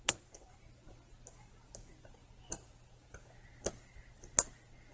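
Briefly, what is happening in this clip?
Click mechanism of a Marryat MR7A fly reel, its gear turned by hand against a home-made replacement part to test the fit.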